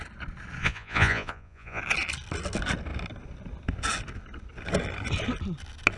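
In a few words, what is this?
grass rustling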